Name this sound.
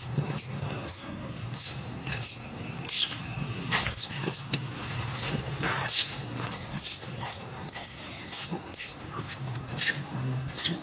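baby monkey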